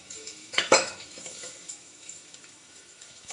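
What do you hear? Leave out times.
Steel ladle clinking and scraping against an aluminium pressure cooker as chopped onion pieces are dropped into the tempering and stirred. There are scattered sharp clinks.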